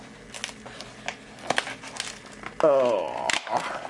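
Plastic blister packaging of a boxed diecast car being handled and opened: scattered crinkles and sharp clicks, with a short bit of voice about three seconds in.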